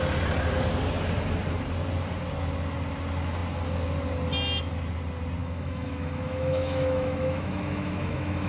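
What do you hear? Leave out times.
Volvo EC210 hydraulic excavator at work, its diesel engine running steadily under a constant whine from the hydraulics.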